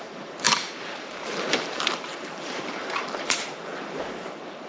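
Movement through dry forest undergrowth: faint rustling, with two sharp snaps of dry twigs about three seconds apart.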